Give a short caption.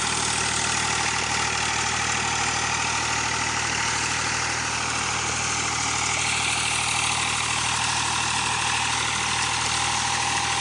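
Eicher tractor's diesel engine running steadily under load, working a rotavator through deep, flooded mud.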